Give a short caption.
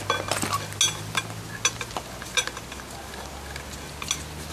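Sandpaper rubbing back and forth on a steel bayonet scabbard by hand.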